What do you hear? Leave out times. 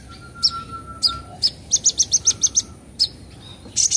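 Sunbird (kolibri ninja) in a cage, calling in repeated short bursts of rapid, high chattering chirps, some runs longer and louder than others.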